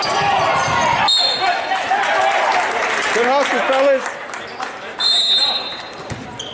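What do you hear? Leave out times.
Basketball game sound in an echoing gymnasium: many voices from players and crowd, with a basketball bouncing on the hardwood floor.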